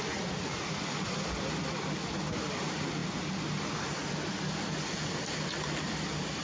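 Water pouring through the sluices of a canal lock gate and churning into the lock chamber: a steady, unbroken rushing.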